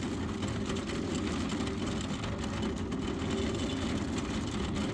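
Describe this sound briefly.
Vehicle driving along: a steady road and engine rumble.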